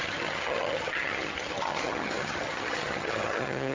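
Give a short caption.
Steady room noise of a lecture hall, a constant hum and hiss, with a few brief faint voices from the audience.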